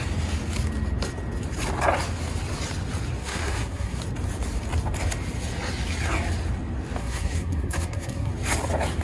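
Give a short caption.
Bondo body filler being mixed with its hardener on a sheet of cardboard.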